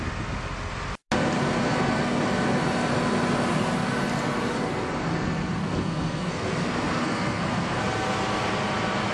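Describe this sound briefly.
Cedarapids CR461 asphalt paver's Cummins 6BTA 5.9L diesel engine running steadily.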